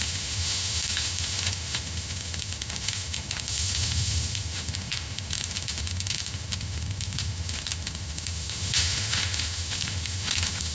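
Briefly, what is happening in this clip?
Coiled sausage sizzling on a grill grate over glowing charcoal, with scattered sharp crackles and pops, over a low steady hum.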